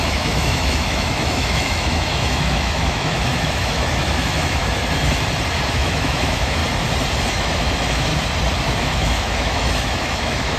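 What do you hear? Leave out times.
Freight train passing.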